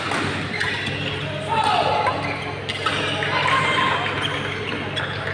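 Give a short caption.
Badminton rackets striking a shuttlecock in a doubles rally.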